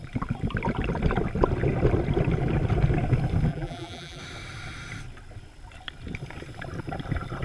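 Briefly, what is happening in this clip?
Scuba diver breathing underwater through a regulator.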